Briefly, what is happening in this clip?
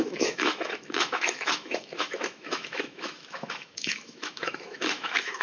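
Close-miked eating sounds: a person chewing and crunching cold noodles and side food, with a few louder, brief mouth noises along the way.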